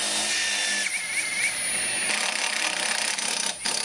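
HiKOKI WH36DC 36-volt cordless impact driver drilling a self-drilling tek screw into steel. The motor's steady whine changes to a harsher rattle about a second in. The run breaks off briefly twice before the screw seats.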